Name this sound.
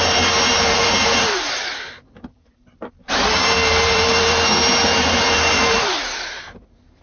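electric drill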